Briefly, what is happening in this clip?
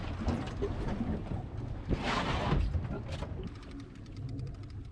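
Wind buffeting the microphone over the sound of open-ocean water slapping around a small boat.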